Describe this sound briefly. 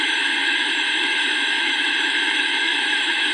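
Television static.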